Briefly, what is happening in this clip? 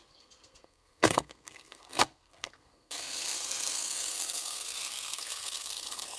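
A carp being cleaned with kitchen shears and a knife: scattered crisp snips and cuts.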